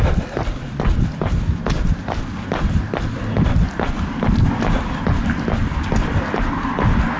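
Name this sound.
footsteps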